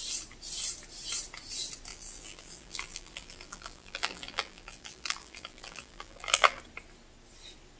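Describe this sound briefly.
Wooden craft stick stirring acrylic paint medium in a plastic cup, working the wetting agent in.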